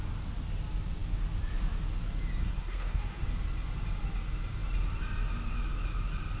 Baxtergate, Whitby, UK - inside ... St Ninians Church ... outside ... Whitby ...
inside ... St Ninians Church ... outside ... Whitby ... lavalier mics clipped to sandwich box ... bird calls ... herring gull ... dunnock ... background of voices and traffic ...
22 February 2019, 09:30